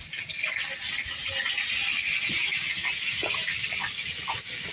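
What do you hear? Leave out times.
Spice seeds being crushed and ground on a sil-nora, a pitted flat grinding stone worked with a hand-held stone roller: a gritty scraping hiss with many small crunches.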